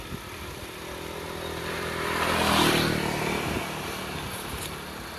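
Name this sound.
motorcycle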